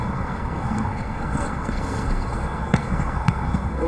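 Two sharp thumps of a football being struck, about half a second apart, roughly three seconds in, over a faint open-air background.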